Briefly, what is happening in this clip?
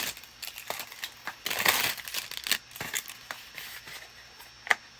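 Clear plastic shrink-wrap crinkling and tearing as it is pulled off a boxed tube of shaving gel, with a few sharper crackles among the steady rustle.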